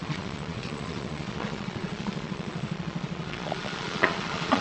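An engine idling with an even, rapid low throb. Two short knocks sound near the end, about half a second apart.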